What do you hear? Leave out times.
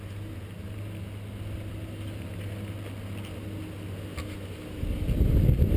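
Mountain bike descending a trail, heard from a camera mounted on the rider or bike.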